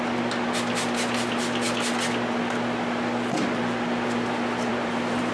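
Dry-erase marker drawing on a whiteboard: a quick run of short scratchy strokes in the first half, then a single sharp knock about two-thirds of the way through, over a steady low hum.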